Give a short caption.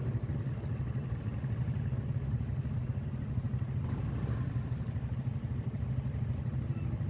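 Motorcycle engines idling in stopped traffic.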